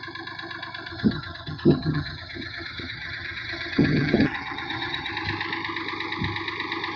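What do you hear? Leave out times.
Tractor-loader-backhoe engine idling steadily with a fast, even pulse.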